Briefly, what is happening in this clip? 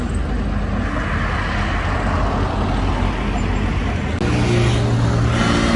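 Diesel engine of a Caterpillar 313C tracked excavator running as it digs soil.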